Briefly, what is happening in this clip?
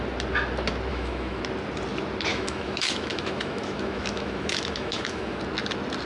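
Scattered small clicks, crackles and soft tearing as a glued phone LCD is pried away from its plastic frame, the adhesive giving way bit by bit. A few sharper snaps stand out, over a faint steady hum.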